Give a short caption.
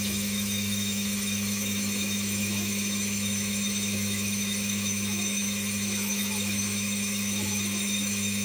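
Brake lathe running with a brake disc spinning on its arbor: a steady, unchanging motor hum with a high whine above it.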